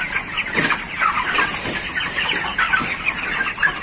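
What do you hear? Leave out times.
A large flock of 29-day-old broiler chickens cheeping and clucking, many soft calls overlapping into a continuous chatter.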